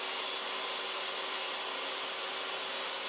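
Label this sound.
table saw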